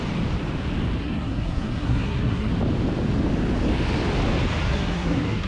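Surf breaking and washing up a sandy beach, with wind buffeting the microphone. A wave washes in louder about three and a half seconds in.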